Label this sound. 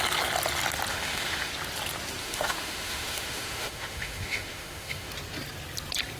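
pouring liquid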